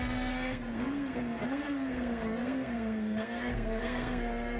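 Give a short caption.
Honda Civic EG race car's naturally aspirated 1.6-litre four-cylinder engine at high revs, heard from inside the cockpit. The pitch stays high, with quick dips and wobbles several times as the driver changes gear and lifts off.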